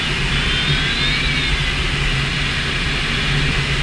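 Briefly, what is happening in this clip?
Steady airflow rushing and rumbling over the canopy of an ASK 13 glider in gliding flight.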